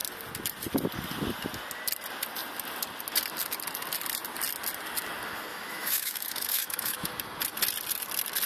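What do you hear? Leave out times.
Plastic packaging crinkling and rustling as it is handled and torn open by hand, in dense, irregular crackles.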